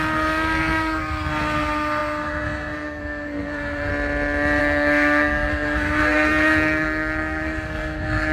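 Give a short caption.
BMW S1000RR inline-four engine running at steady high revs while cruising, its pitch drifting up and down with the throttle and dipping briefly a few times, over wind and road rush.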